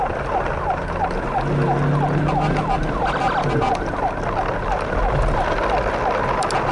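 A siren sounding in a fast yelp pattern, about three short falling whoops a second, over a steady low rumble.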